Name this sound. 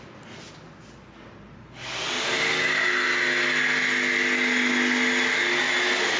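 electric motor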